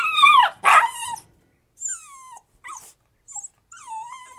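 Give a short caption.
A puppy whining and crying in irregular bursts of high-pitched, gliding cries with short pauses between.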